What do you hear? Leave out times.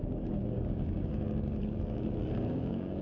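Onboard sound of a 1951 HW Alta-Jaguar's Jaguar straight-six engine at a race start. It is held at steady revs on the grid.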